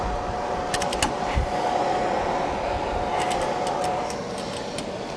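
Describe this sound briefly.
A few light, scattered clicks from a wrench working the steering-linkage nuts, over a steady mechanical hum.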